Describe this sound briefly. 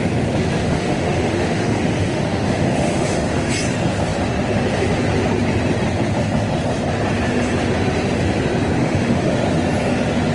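Loaded coal hopper cars of a freight train rolling steadily past close by: a loud, continuous rumble and clatter of steel wheels on the rails.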